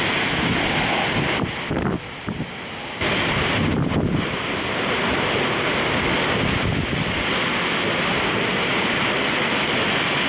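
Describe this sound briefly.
Strong storm wind from the remnants of Hurricane Irene, gusting through trees and buffeting the microphone, mixed with rain, as a steady rushing noise.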